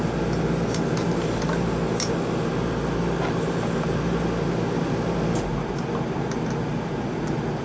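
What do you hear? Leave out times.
Scattered light clicks and taps from engine valves and dial indicators being handled on a valve-straightness jig.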